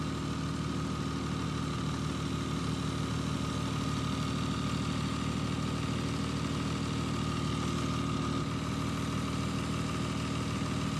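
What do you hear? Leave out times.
John Deere utility tractor's diesel engine running steadily under load, with a steady high whine over it.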